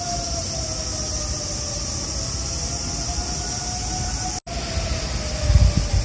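A distant siren wailing slowly up and down over a steady high-pitched insect drone. The sound drops out briefly twice.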